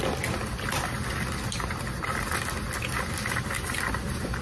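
Skinny Pop sea salt popcorn being chewed: faint, irregular soft crunches and clicks.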